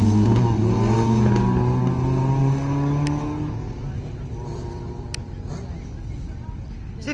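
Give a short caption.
Autocross race cars racing on a dirt track: engines revving hard, rising and dropping in pitch through gear changes.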